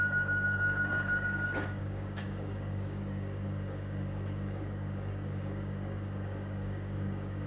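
Renfe electric commuter train's door-closing warning: a steady high beep pulsing about twice a second that stops about two seconds in as the sliding doors shut with a few sharp knocks. Under it, and after it, the standing train's steady electric hum.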